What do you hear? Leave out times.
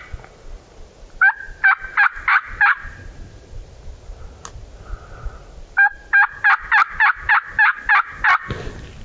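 Hen turkey yelps made on a hunter's mouth call: a few scattered notes.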